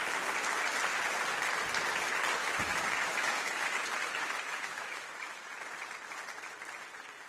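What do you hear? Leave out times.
Audience applauding: many people clapping steadily.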